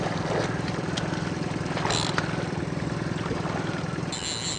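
Boat's outboard motor running at a low trolling idle, a steady low hum, with a few faint clicks.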